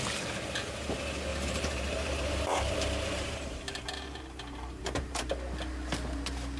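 Volvo car with its engine idling, a low steady hum, with a single clunk about two and a half seconds in as its door opens, then scattered light knocks and clicks as someone climbs out into the mud.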